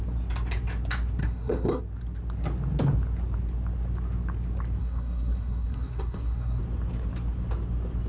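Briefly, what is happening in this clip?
A small dog eating dry kibble from a stainless steel bowl: crunching and irregular clinks of kibble and muzzle against the metal.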